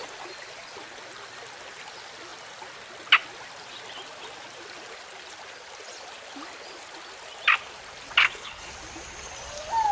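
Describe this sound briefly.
Water trickling and dripping as a cast fishing net is drawn out of a river.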